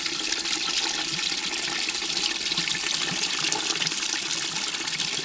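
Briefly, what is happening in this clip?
A steady stream of liquid pouring from a hose through a mesh strainer into a plastic five-gallon bucket, a continuous splashing rush.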